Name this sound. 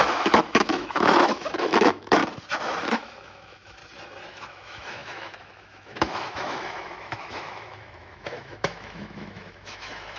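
slime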